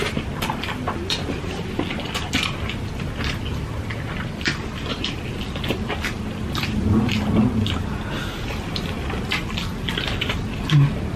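Close-up chewing and biting by two people eating with their hands, full of short wet mouth clicks, a few of them sharper.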